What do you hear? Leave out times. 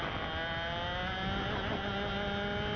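IAME X30 125cc two-stroke kart engine at racing speed, its revs climbing along the straights and falling off into the corners.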